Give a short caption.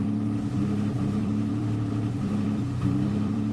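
2000 GMC Sonoma's 4.3-litre V6 running at idle through a Spintech Prostreet muffler, dual tailpipes and no catalytic converter. The exhaust note is steady.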